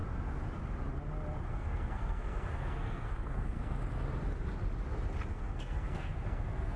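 Steady din of road traffic with a low rumble, and people talking in the background.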